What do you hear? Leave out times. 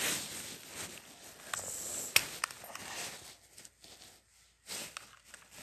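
Handling noise: clothing rustling and rubbing against the phone's microphone, with scattered clicks and knocks, pausing briefly a couple of times.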